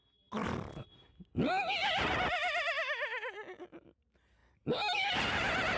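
A man imitating a horse's whinny with his voice. A short breathy burst comes first, then a long wavering neigh that falls in pitch, then a second loud call near the end.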